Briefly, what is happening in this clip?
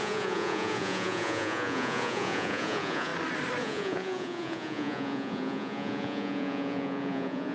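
Several endurance-racing superbikes at full race pace, their engines rising and falling in pitch as they accelerate, shift and brake, with more than one bike heard at once.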